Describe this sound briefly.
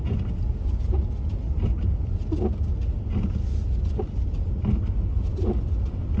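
Car driving, heard from inside the cabin: a steady low road rumble with irregular small knocks and ticks over it.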